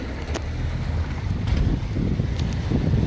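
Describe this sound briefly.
Wind rushing on the microphone.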